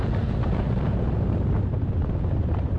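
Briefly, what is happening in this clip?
ATV engine running steadily as the quad rides along a rough gravel trail, with heavy wind buffeting on the microphone and frequent jolts and rattles from the bumps.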